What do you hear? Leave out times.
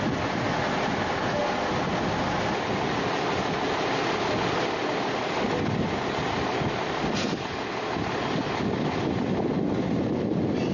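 Steady rushing outdoor noise.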